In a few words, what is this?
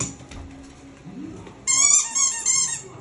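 dog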